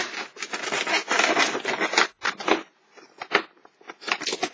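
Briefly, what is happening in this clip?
Cardboard Kinder Chocolate advent calendar door being pried open and the foil-wrapped chocolate pulled out: crackling and scraping of cardboard and wrapper in two spells.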